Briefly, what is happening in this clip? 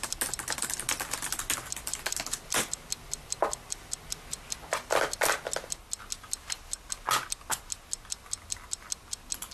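Clock ticking steadily, with stretches of fast typing on a laptop keyboard. A few louder knocks stand out.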